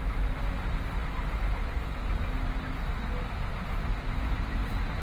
台東市文化里 - The crowd
The crowd, The distance of the Buddhist Puja chanting voice, Construction noise, Binaural recordings, Zoom H4n+ Soundman OKM II